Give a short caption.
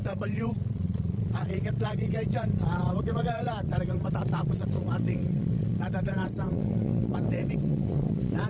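A man talking over the steady running of a motorcycle engine while riding, with road noise underneath.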